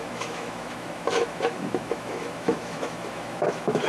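Scattered light clicks and knocks of handling at the bench, loudest in a quick cluster near the end as the glued foam wing is laid flat on the glass bench top and its epoxied centre joint squeezed together.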